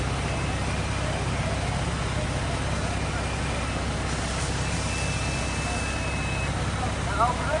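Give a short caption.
Fire engines' diesel engines and pumps running steadily: a continuous low drone with a thin, steady high-pitched whine over it.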